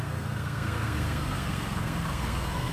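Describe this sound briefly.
Motorcycles passing in the street.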